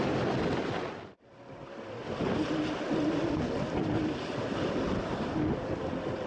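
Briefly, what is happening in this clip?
Strong wind buffeting the microphone over choppy water, with waves slapping and washing against a concrete embankment.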